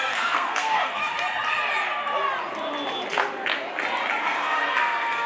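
Many high-pitched voices shouting and cheering at once, surging suddenly at the start as a flag football play breaks downfield toward the end zone.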